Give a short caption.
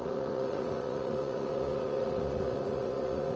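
Steady machinery noise on an airfield ramp, from an aircraft or ground-support engine.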